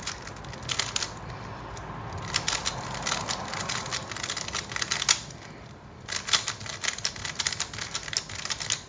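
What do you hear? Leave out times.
Plastic layers of a 3x3 Rubik's cube clicking as they are turned by hand during a solve.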